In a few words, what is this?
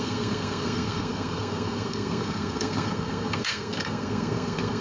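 fan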